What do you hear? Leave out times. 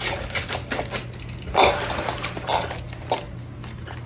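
Plastic shrink wrap rustling and crinkling as it is cut open with a utility knife.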